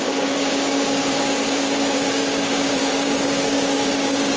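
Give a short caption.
DMG Mori Sprint 42/8 CNC Swiss lathe running with a steady hum.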